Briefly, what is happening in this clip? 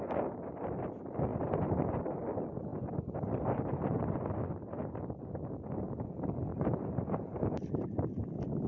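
Wind buffeting the microphone in an uneven, rough rumble, with footsteps on grass and rustling.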